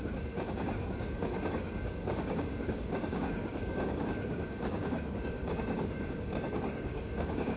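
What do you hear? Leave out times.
Covered grain hopper cars of a freight train rolling past close by: a steady rumble of steel wheels on the rails, with repeated clacks as the wheels cross rail joints and a faint, steady high-pitched ringing above it.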